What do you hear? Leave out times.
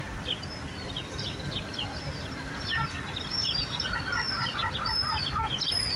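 Small birds chirping, faint: many short high chirps and quick little whistles overlapping throughout.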